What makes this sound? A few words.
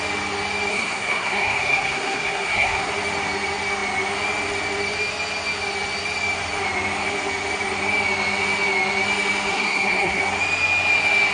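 electric motor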